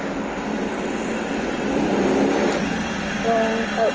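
Steady whooshing noise of an electric fan running in a small room, with a couple of short faint tones near the end.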